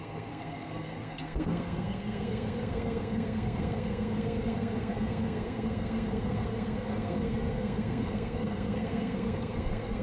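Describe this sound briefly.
Goodman gas furnace starting a heating cycle: after some clicking.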